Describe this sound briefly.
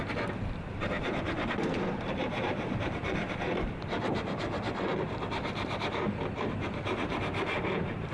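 A screwdriver scraping and grating against worn screw heads in the metal skin of an aircraft's turret fairing, in irregular rasping strokes.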